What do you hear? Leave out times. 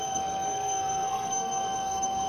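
Station platform door warning buzzer.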